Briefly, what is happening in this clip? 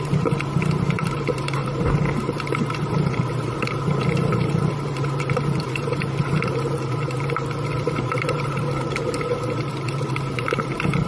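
Underwater sound picked up by a diver's camera in its housing: a steady low hum with scattered sharp clicks and crackles.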